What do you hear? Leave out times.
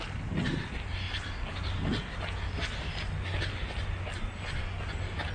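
Steady low rumble of a bicycle rolling along a paved path, with wind on the microphone.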